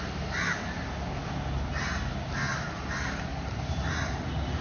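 Crows cawing, about five harsh caws spread across a few seconds, with a few faint short high notes between them and a steady low rumble underneath.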